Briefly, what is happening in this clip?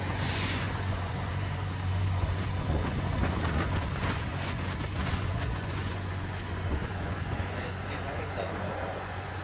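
Motor scooter engine running steadily under way, with wind rushing over the microphone.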